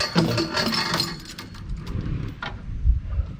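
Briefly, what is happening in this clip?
Heavy steel log chain clinking and rattling as it is handled to chain down a load of logs on a truck.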